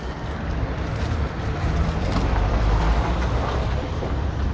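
Street traffic: a motor vehicle's engine and road noise, swelling to its loudest about three seconds in and then easing off.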